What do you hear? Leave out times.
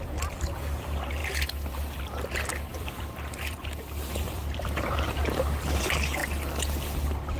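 Kayak paddle blades dipping and splashing in lake water, with a steady low wind rumble on the microphone.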